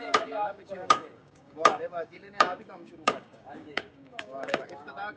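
Hammer striking concrete steps in an even rhythm, about eight sharp blows a little under a second apart, chipping and breaking up the concrete.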